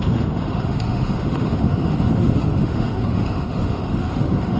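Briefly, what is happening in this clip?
Steady low rumble of wind and road vibration on a handlebar-mounted GoPro Hero 2 riding a bicycle along a paved path.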